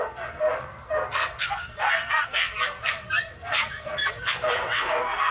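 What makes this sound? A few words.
dog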